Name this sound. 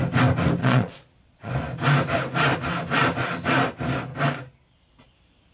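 hand saw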